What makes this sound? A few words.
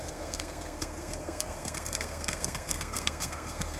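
turkey wings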